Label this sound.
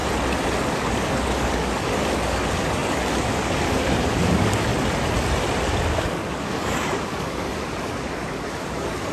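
stream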